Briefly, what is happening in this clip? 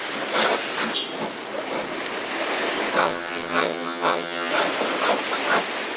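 Hand tools shaping timber.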